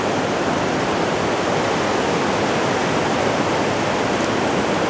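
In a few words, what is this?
ocean surf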